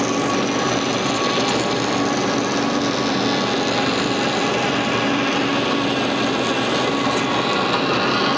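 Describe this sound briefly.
DoAll vertical metal-cutting bandsaw running, its blade cutting diagonally through a small metal plate with a steady rasping cut.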